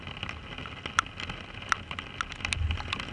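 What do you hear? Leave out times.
Heavy rain falling on a kayak and its bow-mounted camera: a steady hiss full of sharp drop clicks, with scattered low thumps.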